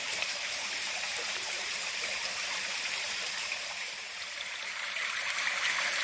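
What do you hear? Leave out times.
Small creek running among fallen logs.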